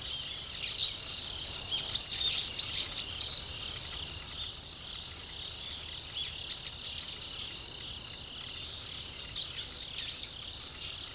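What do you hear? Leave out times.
Many small birds chirping and calling, quick high notes in clusters over a steady high background chorus.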